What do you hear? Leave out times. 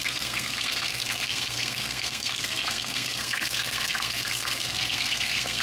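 Breaded chicken strips deep-frying in hot oil in a wok: a steady sizzle with dense fine crackling.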